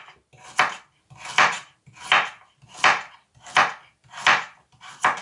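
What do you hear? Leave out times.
Chef's knife slicing a raw carrot into rounds on a wooden chopping board, each cut ending in a sharp knock of the blade on the board. One cut, a short pause with faint taps.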